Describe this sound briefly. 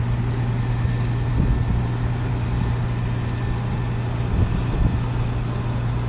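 Steady low drone of an assist boat's diesel engine running, heard on board.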